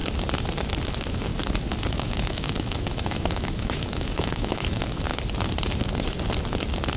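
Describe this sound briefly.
Wood fire crackling, with many sharp pops and snaps, a few louder ones among them, over a steady low rush.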